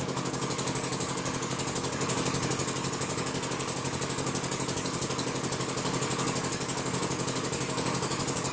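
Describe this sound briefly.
Stationary engine driving a garage air compressor, running steadily with a rapid, even chugging beat.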